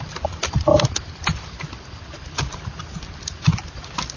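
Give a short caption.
Thin split-bamboo strips clicking, knocking and rustling against each other as they are handled and arranged in a bundle, in irregular sharp taps.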